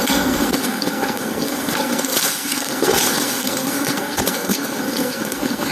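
Honeybees buzzing in a low, steady hum around their nest, with several sharp knocks of a hoe blade digging into the earth, the loudest a quick run of three about four seconds in.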